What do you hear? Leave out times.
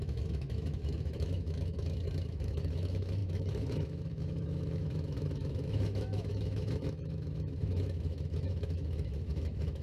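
1966 Chevelle's engine running at the drag strip starting line.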